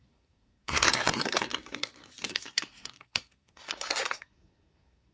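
Plastic food packaging crinkling and crackling as it is handled, in several bursts starting about half a second in.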